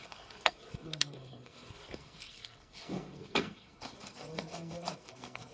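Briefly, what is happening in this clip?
Wet concrete being tipped from metal pans into a steel column formwork, with several sharp knocks of the pans against the form and rebar.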